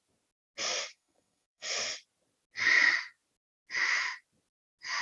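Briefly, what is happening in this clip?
A woman's short, sharp breaths through the nose in segmented pranayama breathing.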